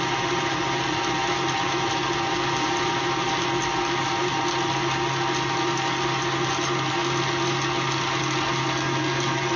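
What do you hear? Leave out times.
KitchenAid stand mixer running steadily, its wire whip beating vanilla pudding and whipped topping in the stainless steel bowl.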